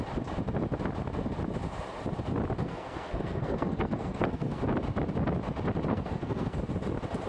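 Loud wind rushing and buffeting on the microphone at an open window of a fast-moving train, mixed with the train's running noise.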